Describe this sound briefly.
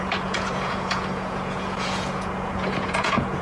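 Irregular light clicks and taps, about a dozen, from a laptop and a watercolour palette being handled and shifted on a desk.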